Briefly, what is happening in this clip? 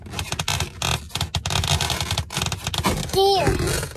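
Close, irregular rubbing and scraping noises, like things being handled and brushed right against the microphone.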